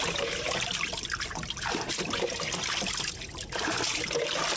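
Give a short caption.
Water being bailed by hand with a plastic scoop from a boat's fish hold and poured over the side into the river.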